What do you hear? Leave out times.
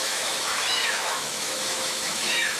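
Steady hiss of a pet-wash water spray.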